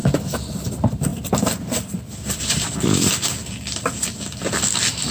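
Cardboard shipping box and its packing being handled and opened: scattered rustles, scrapes and small knocks.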